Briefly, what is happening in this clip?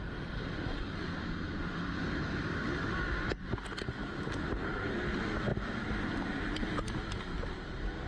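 Motocross bike engine running hard, with heavy wind noise on the microphone.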